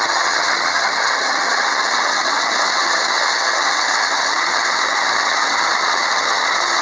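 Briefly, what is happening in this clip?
High-pressure water jet from a Tsurumi HPJ-40BHPC2 high-pressure washer lance blasting a concrete surface, a steady, unbroken spray hiss, cutting away the laitance layer.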